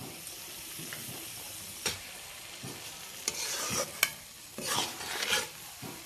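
Kochur loti in mustard paste sizzling in a metal kadai while a spatula stirs and scrapes it around the pan. There are sharp knocks of the spatula against the pan about one and a half, three and four seconds in, and louder scraping stretches in the second half.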